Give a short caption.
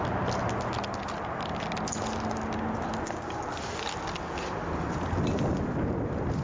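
Steady road traffic rumbling, with footsteps and dry twigs and debris crackling underfoot in many small clicks.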